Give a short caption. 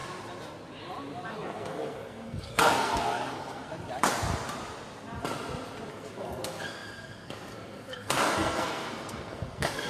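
Badminton rackets striking a shuttlecock during play in a hall.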